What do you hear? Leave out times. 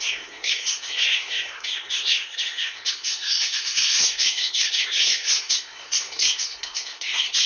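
Dense rustling and crackling of long grass stalks as a cockatiel chick climbs among them and nibbles at them, with many small sharp clicks.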